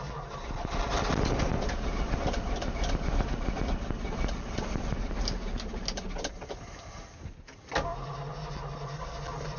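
AMC 360 V8 of a 1981 Jeep J20 being cranked on the starter and catching unevenly as it tries to start after sitting. It gets louder and rougher about a second in, drops away briefly about seven seconds in, then comes back suddenly.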